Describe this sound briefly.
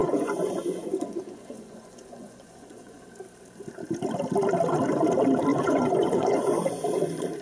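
Water sounds in two swells.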